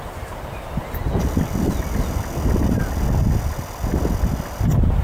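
Gusty wind rumbling on the microphone, strengthening toward the end, with a few faint bird chirps.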